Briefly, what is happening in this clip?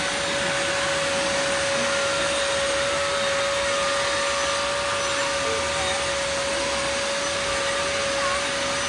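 Electric hand-held rotary carving tool running steadily with a constant whine as it carves a block of ice.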